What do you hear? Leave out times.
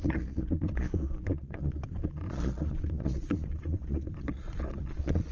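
A runner's footfalls and trekking-pole strikes on a dirt forest trail, a quick run of short knocks in running rhythm, over a heavy rumble of wind and movement on the camera microphone.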